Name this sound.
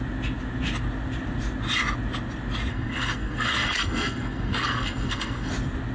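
test caps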